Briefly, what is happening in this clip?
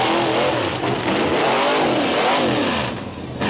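Lifted Chevrolet mud truck's engine revved hard.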